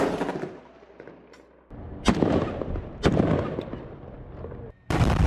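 Gunfire from military firearms: a loud shot or short burst at the start that echoes away, two more sharp shots about a second apart with long rolling echoes, then another loud burst of fire near the end.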